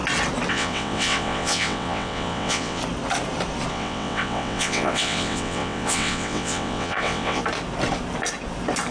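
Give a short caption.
Close-miked chewing of cold spicy mixed noodles, with chopsticks clicking and scraping on a large plate in irregular sharp ticks throughout.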